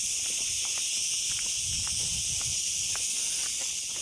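Cicadas buzzing in a steady, continuous high-pitched chorus, with faint scuffs of footsteps in flip-flops on a gravel path.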